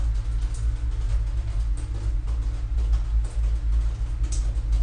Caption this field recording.
some rain drain well with small hole, little microphones inside